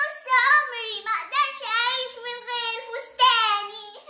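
A young girl singing in a high voice, in phrases with long, wavering held notes.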